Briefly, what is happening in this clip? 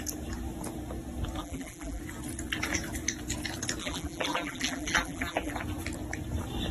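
A small dog eating soft ground food from a plate: faint, scattered chewing and smacking mouth clicks.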